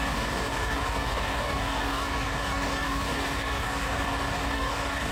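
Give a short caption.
Scania G-series tractor unit's diesel engine idling steadily.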